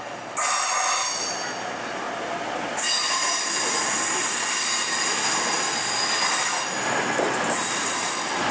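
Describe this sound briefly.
CrossCountry Voyager diesel multiple unit pulling into a station platform.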